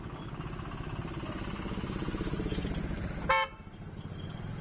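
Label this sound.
vehicle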